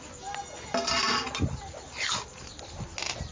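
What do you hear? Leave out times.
Steel utensils clattering: a steel plate lid clanks against a steel kadai as it is lifted off.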